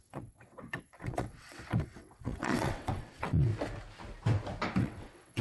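Wooden hut door being opened by its iron ring handle and latch: metal clicks and rattles, then irregular knocks and thuds of the door and of steps into a small wooden room, loudest about three and a half seconds in.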